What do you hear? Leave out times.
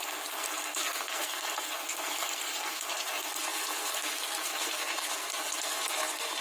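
Pork pieces frying in a reducing oyster sauce in a frying pan: a steady sizzle with many fine crackles and pops as the sauce cooks down and dries.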